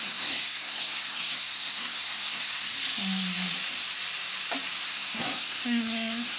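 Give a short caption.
Ground spice paste sizzling steadily in hot oil in a wok while being stirred with a metal spatula, with a few short scrapes of the spatula against the pan.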